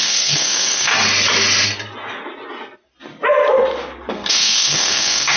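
Pneumatic button-attaching machine letting out two loud hisses of compressed air, each lasting over a second, with a short mechanical clunk between them.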